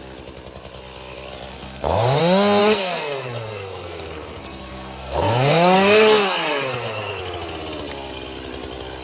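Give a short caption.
Stihl two-stroke chainsaw cutting pine limbs.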